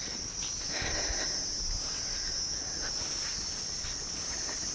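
Insects droning in one steady high-pitched buzz, with a couple of soft low thumps about a second in and near two seconds.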